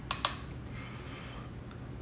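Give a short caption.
A spoon clicking lightly against a bowl of soup as it is stirred.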